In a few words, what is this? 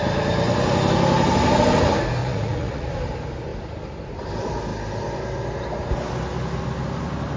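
vehicle engine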